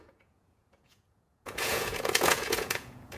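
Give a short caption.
Kitchen handling sounds: dishes and utensils clinking and clattering in a series of separate knocks and scrapes.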